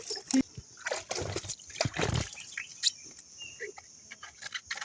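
Water splashing and sloshing as a small child is washed from a plastic basin, in a few irregular splashes.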